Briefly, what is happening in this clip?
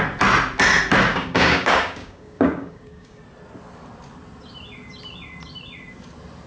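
Wooden mallet striking a bench chisel, chopping dovetail waste out of the board's end grain.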